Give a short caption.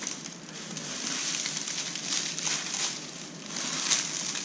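Liquid nitrogen boiling off, sizzling and crackling around cold balloons.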